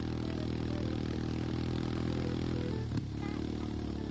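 Motor vehicle engine running steadily while towing a sled through snow; its note drops a little about two and a half seconds in, with a brief knock.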